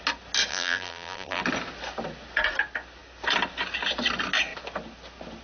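Rubbing, scraping and light clinks of toiletry items and a towel being handled at a washstand, a dozen or so short separate sounds.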